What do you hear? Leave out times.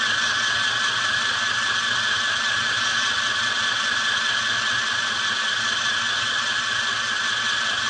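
Mini electric sewing machine running steadily at speed as it sews a line of shirring stitches, a steady high motor whine with a fast warble from the needle mechanism.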